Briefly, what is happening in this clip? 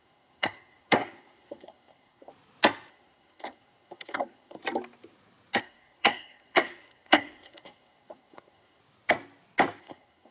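Repeated sharp chopping strikes of a tool on wood, coming in irregular runs of a few blows.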